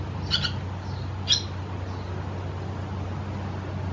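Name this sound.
swallow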